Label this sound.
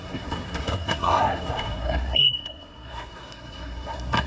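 whistle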